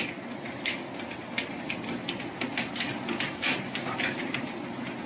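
Motorized treadmill running with a steady noise, with irregular clicks and knocks of a dog's and a cat's paws on the moving belt.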